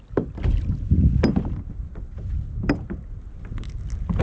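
Wind on the microphone and water moving against a plastic kayak hull, with a low steady rumble. About four short sharp clicks come from fishing tackle being handled.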